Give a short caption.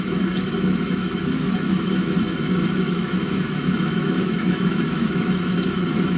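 Bunn commercial coffee brewer brewing, with coffee running from the brew funnel into the glass decanter over a steady hum.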